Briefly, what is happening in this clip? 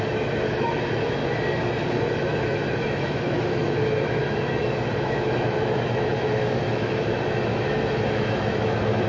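Empty coal cars of a BNSF coal train rolling steadily past, steel wheels running on the rails in a continuous rumble and rattle.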